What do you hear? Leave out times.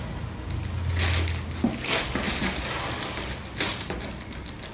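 Clear plastic packaging bags crinkling and cardboard boxes being handled during unpacking, in irregular rustles, with a few sharp knocks as items are set down.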